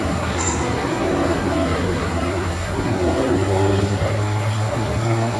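Distant airplane engine droning steadily, its pitch shifting about halfway through as the plane turns in the sky.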